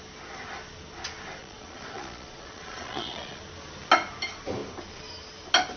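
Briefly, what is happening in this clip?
Wire whisk stirring dry flour in a glass bowl: a soft, steady scraping rustle.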